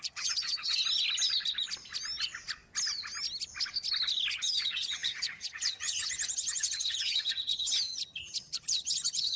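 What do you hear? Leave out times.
Recorded small-songbird lure call (suara pikat) playing without pause: rapid high trills mixed with repeated falling whistled sweeps, meant to draw small wild birds in.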